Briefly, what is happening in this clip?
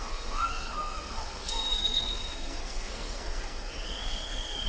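Forest ambience of several wild birds calling over a steady background hiss.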